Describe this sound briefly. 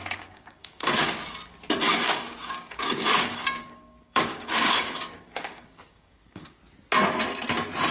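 Steel shovel scraping and scooping lumps of coal in a steel forge pan.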